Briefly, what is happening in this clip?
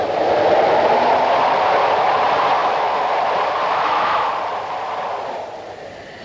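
Wind howling outside the building, rising and falling in long gusts.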